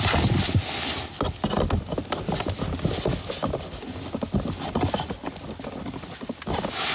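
Handling noise as an OBD-II code reader's plug is fitted into the diagnostic port under the dashboard: scattered small clicks and knocks over rustling, with two sharper clicks about one and a half seconds in.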